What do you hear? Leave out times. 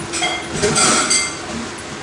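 Laptop keys and buttons clicking: a quick run of about seven sharp clicks.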